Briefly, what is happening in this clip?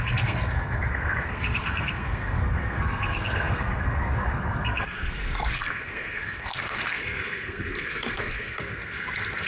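A chorus of frogs calling in short pulsed croaks, heard over the open water.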